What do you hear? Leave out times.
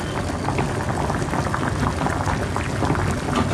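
Water boiling in a stainless steel saucepan of green vegetables: steady bubbling with many small pops throughout.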